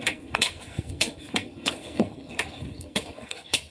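A metal fork stirring a thick, grainy mixture in a stainless steel bowl, clicking and scraping against the bowl about three times a second.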